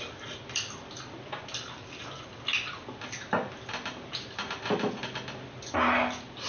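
Close-up wet chewing and lip-smacking of a person eating fried chicken and rice by hand: a string of short, irregular smacks, with a louder one about five and a half seconds in as a handful of rice goes into the mouth.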